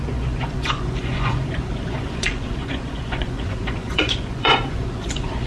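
Close-miked chewing of a mouthful of syrupy blueberry pancake, with soft wet mouth sounds and a few short sharp clicks, the loudest about four and a half seconds in.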